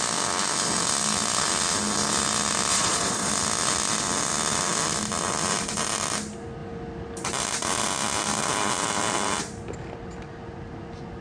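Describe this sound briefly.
MIG welder arc crackling on steel.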